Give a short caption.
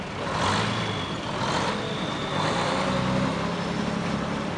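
Mack RD686S dump truck's Maxidyne 300 hp diesel engine running steadily.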